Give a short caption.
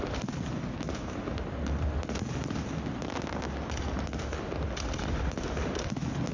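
Fireworks going off in a continuous barrage: many sharp cracks and pops over a steady low rumble of bangs.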